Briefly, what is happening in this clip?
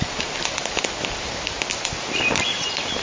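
Small wood fire crackling in a tin-can twig stove: scattered sharp pops and clicks.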